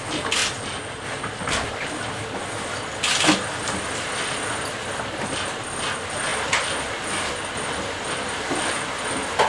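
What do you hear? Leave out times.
Dm7 diesel railcar idling while standing, a steady engine hum with a thin high whine, heard from the cab.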